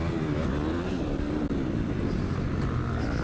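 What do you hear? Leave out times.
Husqvarna motocross bike engine revving hard, its pitch climbing and dropping again and again as the throttle is opened and shut through the track, heard close up from a helmet-mounted camera.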